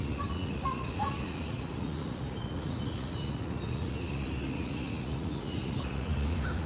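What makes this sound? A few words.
turkey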